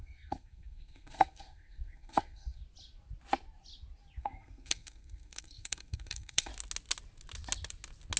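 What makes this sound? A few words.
crinkling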